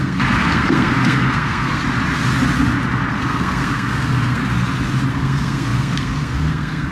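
Steady night street ambience: a low hum of distant traffic with a hiss that swells about half a second in, and a few faint soft knocks.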